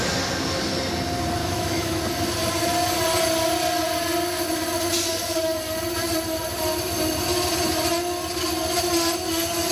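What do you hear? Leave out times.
Amtrak passenger train pulling into the station.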